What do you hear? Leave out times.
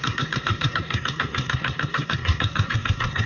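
Two-wheel walk-behind hand tractor's single-cylinder diesel engine running steadily as the tractor is driven through a rice field, a rapid, even beat of firing strokes.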